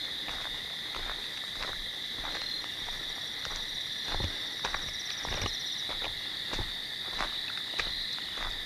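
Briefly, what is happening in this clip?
A steady, continuous high trill from a chorus of night insects, with irregular crunching footsteps through dry leaf litter.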